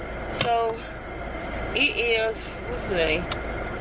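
Steady low rumble inside a car cabin, with a few short, high-pitched vocal sounds from a small child.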